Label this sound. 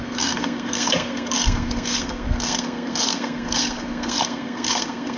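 ratchet wrench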